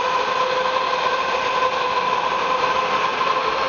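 Washington Metro (WMATA) Silver Line train pulling out of an underground station, its electric traction motors giving a steady high whine over the rumble of the cars on the rails.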